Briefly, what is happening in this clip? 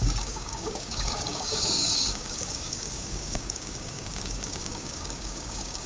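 Underwater sound picked up through a camera housing.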